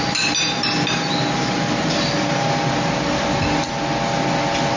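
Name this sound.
cutlery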